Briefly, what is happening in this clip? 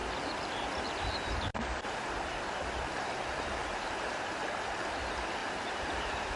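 Steady rushing of flowing water.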